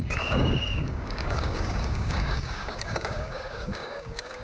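Electric mountain bike being ridden along a trail: wind on the helmet camera's microphone and rumbling tyre and frame rattle, with sharp knocks from the bike. About a third of a second in comes a brief high squeal, and in the second half a wavering whine rises and falls, typical of the e-bike's assist motor under pedalling.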